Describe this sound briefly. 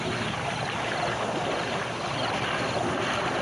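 Shallow river water with an Indian elephant wading through it, its legs splashing.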